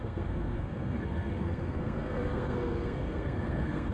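Virgin Trains Class 390 Pendolino electric train running along the platform: a steady rumble of wheels on rail that grows slightly louder, with a faint hum coming in about halfway through.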